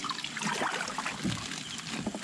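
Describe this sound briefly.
Water sloshing and trickling as a fishing net is hauled and handled in a river.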